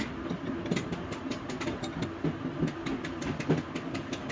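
Irregular sharp clicks and light taps of metal on metal as hands work on a bare diesel bus engine block, over a steady low background hum.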